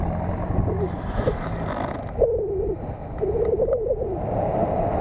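Toyota Tundra pickup's engine running under load in deep marsh mud, with a wavering whine that rises and falls in two stretches past the middle as the revs and spinning wheels work against the mud.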